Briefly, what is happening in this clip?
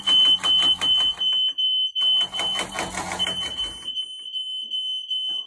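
A smoke alarm for the hearing impaired sounding on test.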